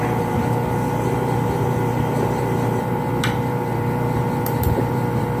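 Steady electrical hum made of several constant tones over faint hiss, with a short click about three and a half seconds in and two more close together near five seconds.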